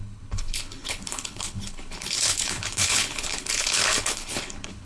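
Foil wrapper of a Donruss Optic football card pack being torn open and crinkled by hand: an irregular run of crackling, loudest about three and four seconds in.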